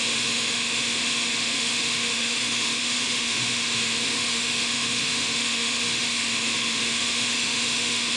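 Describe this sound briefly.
Oster glass-jar blender running, mixing a liquid flan batter of eggs, milk and cheese.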